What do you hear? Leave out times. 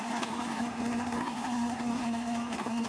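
Drag car engine idling steadily at the starting line.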